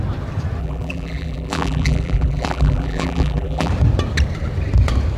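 Badminton rally: sharp cracks of rackets hitting the shuttlecock, about one every half second to second, starting about one and a half seconds in, with the players' footfalls thudding on the court.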